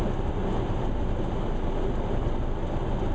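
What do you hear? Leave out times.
Steady low rumble inside a car cabin while the car sits stopped with its engine idling.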